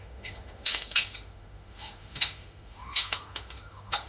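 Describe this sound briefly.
A bird chirping.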